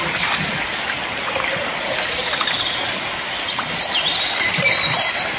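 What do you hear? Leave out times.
Flowing river water, with splashing as a small wild brown trout is played on a fly line and drawn into a landing net, and a few short bird chirps.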